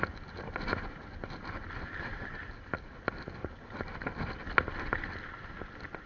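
Mountain bike rolling fast over a dirt trail and onto gravel: tyre noise with many irregular sharp clicks and rattles from the bike over the bumps, the loudest knock about four and a half seconds in, and wind on the microphone.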